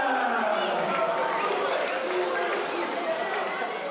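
Ring announcer's voice over a microphone and public-address system, drawing out words in one long call that falls in pitch over the first second or so, then carrying on with more stretched-out announcing.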